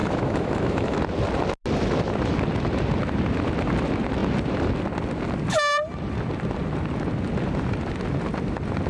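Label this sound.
horn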